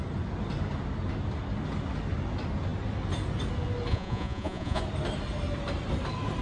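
A moving vehicle rumbling steadily, with scattered clicks. Thin squealing tones come in about halfway through and hold steady toward the end.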